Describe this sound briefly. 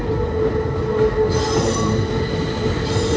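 Tokyo Metro 16000 series electric train rolling slowly through depot trackwork, with a steady rumble and a continuous wheel squeal.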